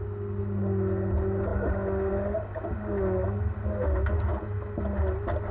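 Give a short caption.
Ponsse Elk forwarder's diesel engine and hydraulic crane running as the crane swings: a steady drone whose pitch dips briefly now and then under load, with scattered sharp knocks and clunks from the crane and grapple.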